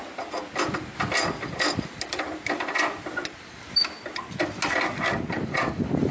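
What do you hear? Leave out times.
Hand crank of a 1938 Allis-Chalmers B tractor's four-cylinder gas engine clicking and clanking in irregular knocks.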